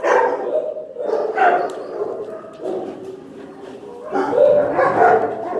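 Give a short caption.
Shelter dogs barking and yipping almost without pause, many barks overlapping.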